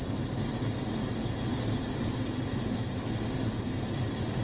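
Cockpit noise of an Embraer Legacy business jet on approach: a steady low drone of airflow and engines, with faint thin high tones running through it.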